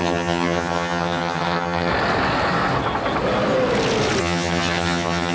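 Caterpillar D11R bulldozer's diesel engine running steadily, with a short falling whine about three and a half seconds in and a harsher, hissier noise from about four seconds on.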